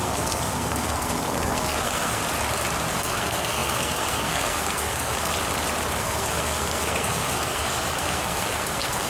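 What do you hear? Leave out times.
Steady rain falling, with scattered sharp raindrop ticks.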